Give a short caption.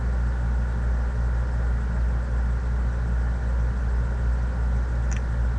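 A steady low hum with a faint, even whine above it, unchanging in level.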